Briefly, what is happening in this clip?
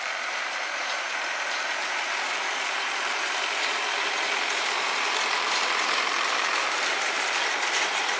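Turbocharged diesel engine of a Zetor Crystal 10145 tractor running steadily while it pulls a working New Holland 644 round baler, its mechanism clattering along with it. The sound grows louder as the rig passes close by.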